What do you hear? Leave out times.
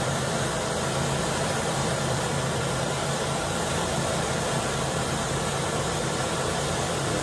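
Steady engine noise from a Terex Bid-Well bridge-deck concrete paver running as it finishes the deck, with a constant low hum.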